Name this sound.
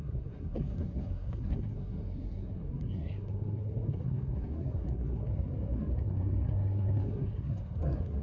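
bus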